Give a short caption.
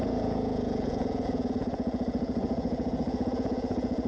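Suzuki DR-Z400S single-cylinder four-stroke engine running steadily, holding one even note.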